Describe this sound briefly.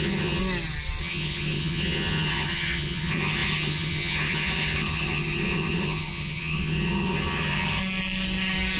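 Quarter-scale RC Piper PA-18 floatplane's geared Hacker A40 electric motor and three-blade propeller droning in flight.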